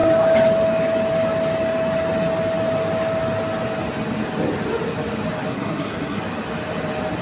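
Steady rushing, hissing noise from steel-plant pipework, with a steady whistling tone that fades out about three and a half seconds in. A man nearby takes the noise to mean the pipe is touching something somewhere.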